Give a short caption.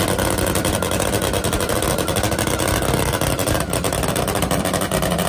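Top Fuel nitro-burning drag motorcycle engine running steadily at idle on the starting line. It is loud and even.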